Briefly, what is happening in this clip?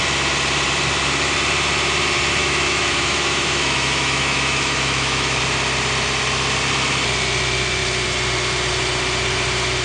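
2015 Cadillac ATS 2.0T's turbocharged four-cylinder direct-injection engine idling steadily while CRC intake valve cleaner is fed into its intake. The idle tone shifts slightly a few times.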